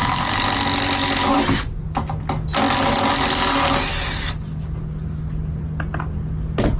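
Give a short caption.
Cordless drill backing screws out of a timber beam, the motor running in two bursts.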